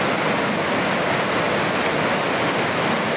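Water pouring over a dam gate into the pool below: a steady, loud rush of falling water.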